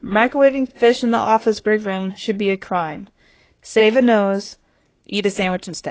Speech > Solo speech
Funny PSA – Don't Microwave Fish at Work
A hilarious PSA aimed at office etiquette — perfect for skits, comedy videos, or workplace jokes. Script: "Attention, coworkers: microwaving fish in the office breakroom should be a crime. Save a nose — eat a sandwich instead."
ComedyVoice, NoFishInMicrowave, OfficeLife, MicrowaveDisaster, PublicService, FunnyPSA, BreakroomRules